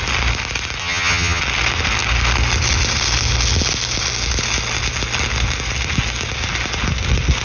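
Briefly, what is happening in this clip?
Stick (SMAW) welding arc on steel: a steady crackling sizzle as the electrode burns along the joint of a plate end cap on a steel pipe, without a break.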